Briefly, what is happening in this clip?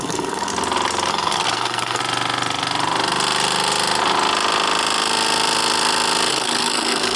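Wilesco D6 model steam engine, a single-acting oscillating-cylinder (wobbler) engine, running on steam after being spun into motion by hand.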